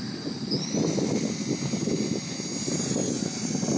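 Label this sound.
RC helicopter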